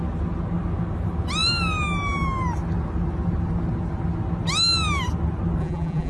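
Kitten meowing three times in high cries that rise and then fall. The first is drawn out for over a second and the other two are short, over a steady low background hum.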